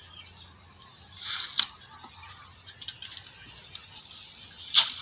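Dry twigs rustling and crackling as a bundle of thin sticks is handled, with a few light clicks and one sharp crackle near the end as the bundle is gathered up.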